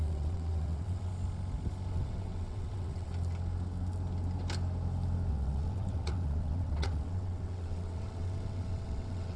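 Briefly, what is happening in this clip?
Diesel engines of compact construction equipment running. First a Bobcat T750 compact track loader's engine drones and revs up briefly as it works its bucket.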